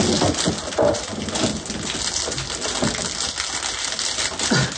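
Clear plastic gift wrapping crinkling and rustling as it is handled and worked at to get it open.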